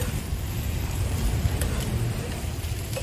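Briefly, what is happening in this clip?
Two metal spoons scraping and clinking against a hot sizzling plate as chopped meat, onions and a raw egg are mixed on it, the food sizzling throughout, with a low steady rumble underneath.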